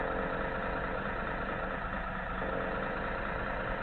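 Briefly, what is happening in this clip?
Engine-sound module of a radio-controlled Scania model truck playing a steady diesel idle.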